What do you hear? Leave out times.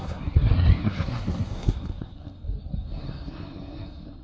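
Footsteps and rustling on dry grass and stubble.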